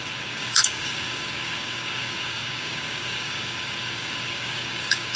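Small scissors snipping the end of a cardstock strip to cut a flag notch: a crisp double snip about half a second in and two more short snips near the end, over near silence.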